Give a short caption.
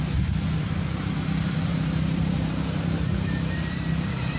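Steady outdoor background noise, a low rumble with hiss.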